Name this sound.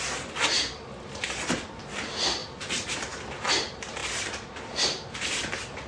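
karate practice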